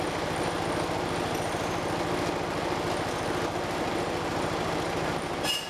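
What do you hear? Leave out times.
The Kohler single-cylinder engine of a 1979 John Deere 214 lawn tractor runs steadily with the tractor standing still. It is running smoothly, with little bounce now that the rubber has been fixed.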